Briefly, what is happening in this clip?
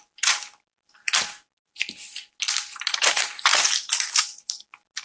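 A kitten batting, pinning and biting a cat teaser toy: irregular bursts of short crinkles, rustles and clicks as the toy's plastic attachment is pawed and dragged across the wooden floor.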